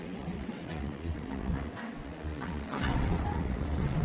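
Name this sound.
excavator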